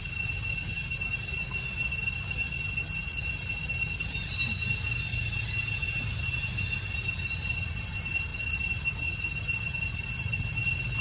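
Steady, high-pitched insect drone with higher overtones, holding unbroken, over a low rumbling noise.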